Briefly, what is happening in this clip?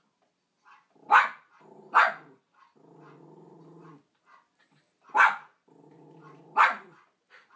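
Small poodle barking at the television in short sharp barks, often two close together.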